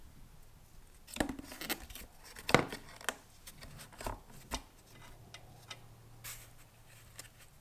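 Handling noise as a cardboard template is fitted between a motorcycle's frame rails and wiring: irregular light clinks and knocks, the loudest about two and a half seconds in, with a faint low hum in the second half.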